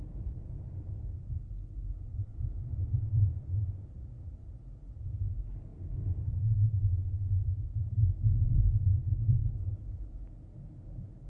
Stalos, Crete, in a concrete tube - hydrophone in a sand
hydrophone buried in the sand at the concrete tube